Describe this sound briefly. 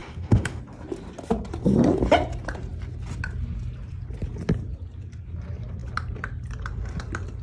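Puppies playing on a tile floor: scattered clicks and scuffles of claws and paws, with chewing and mouthing sounds as they bite at each other.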